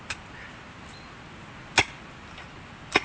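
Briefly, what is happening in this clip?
Hand digging tool striking stony soil while digging down to a buried water pipe.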